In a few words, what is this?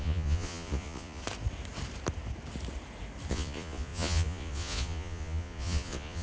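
footsteps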